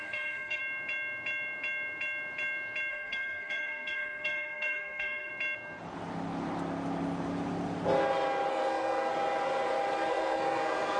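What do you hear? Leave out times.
Steady road and rain noise from a moving car.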